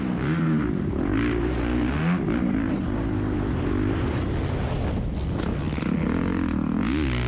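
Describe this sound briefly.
Kawasaki off-road race dirt bike's engine heard close from the onboard camera, revving hard and falling off over and over as the rider works the throttle and gears over rough dirt-track hills, with wind and rough-ground noise mixed in.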